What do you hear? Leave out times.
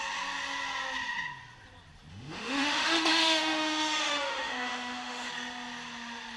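A drift car's engine held at high revs while its rear tyres spin and squeal in a long smoky slide.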